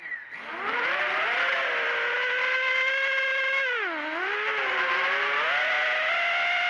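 Brushless motors of an Eachine Wizard X220 racing quadcopter whining, as picked up by its onboard camera. The pitch drops sharply at the start as the throttle is pulled back and climbs back up about half a second in. It dips again about three and a half seconds in, then holds a steady whine.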